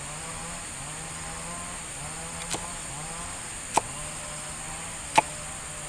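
A machete chopping into the husk of a young green coconut: about five sharp knocks, spaced irregularly, the loudest two coming after the middle. A faint droning hum that steps up and down in pitch runs underneath.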